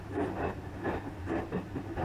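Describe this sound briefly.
Asko Pro 9 kg front-loading washing machine in its wash cycle: the drum tumbling wet laundry with irregular soft knocks and swishes over a faint low hum.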